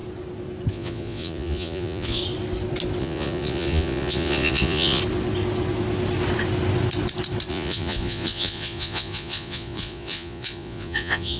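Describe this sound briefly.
Bamboo being split and shaved with a knife: runs of quick, sharp clicks and cracks as the fibres part, with single harder knocks from a hammer tapping the knife. A faint steady hum sits underneath.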